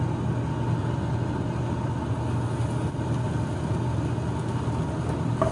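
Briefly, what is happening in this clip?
Spice paste sizzling in hot oil in a nonstick wok, stirred with a wooden spatula that scrapes and taps against the pan.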